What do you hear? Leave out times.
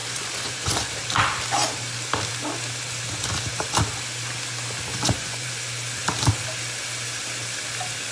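Chicken sizzling in a frying pan with a steady hiss, while a kitchen knife chops baby asparagus on a cutting board in irregular sharp knocks.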